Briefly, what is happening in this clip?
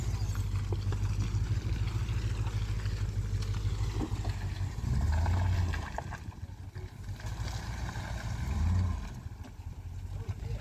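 Range Rover Classic's 3.9-litre V8 engine running steadily under load as it crawls off-road through mud.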